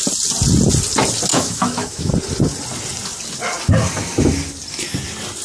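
Water running steadily in the background, a constant hiss, with several dull thumps and knocks, the sharpest about three and a half seconds in.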